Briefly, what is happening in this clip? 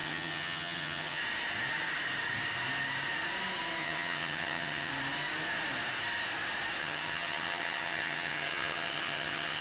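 Machinery of an LBL Brenta CD horizontal bandsaw mill running: a steady motor hum whose pitch drifts up and down, over a constant hiss.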